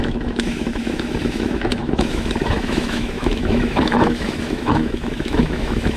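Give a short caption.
Bike rattling and clattering down a rocky trail, with many sharp knocks over a steady hum and a constant rushing noise.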